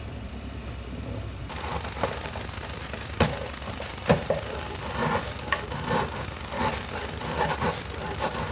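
Hand tool scraping and cutting wood in short, irregular strokes, with a couple of sharp clicks.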